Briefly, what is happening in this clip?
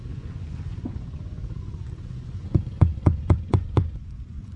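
Hammer blows on the wooden boat frame.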